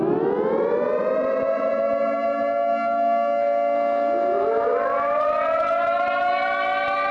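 Emergency alert siren winding up and holding a steady wail. A second siren tone slides up about four and a half seconds in and settles just above the first, the two sounding together.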